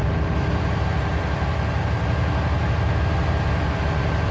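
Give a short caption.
Truck engine running under changing revs.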